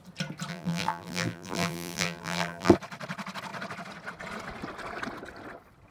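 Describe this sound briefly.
Peanut oil poured from a large tub into an aluminum turkey-fryer pot.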